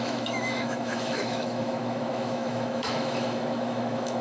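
Presto Pizzazz rotating pizza oven running with a steady electric hum from its turntable motor and heater. Eggs frying on the hot tray give a few light pops, with one sharp click about three seconds in.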